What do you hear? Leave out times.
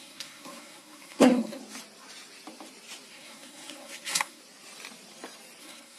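Scattered clinks and knocks of small metal tools and parts being handled.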